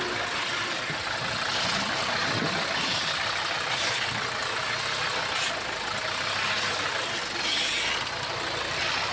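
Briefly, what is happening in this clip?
Komatsu D20P bulldozer's diesel engine running steadily, with a few sharp clanks.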